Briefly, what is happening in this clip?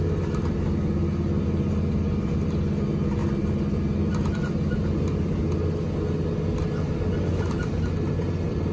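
Iveco Tector six-cylinder diesel of a Heuliez GX117 L bus, heard from inside the cabin, running with a holed exhaust and its Allison automatic gearbox stuck in first gear.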